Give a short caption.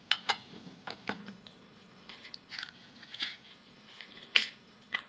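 Small stainless-steel tins being set down one by one into a plastic bucket: irregular clicks and knocks of metal against metal and plastic, a few of them sharp and loud.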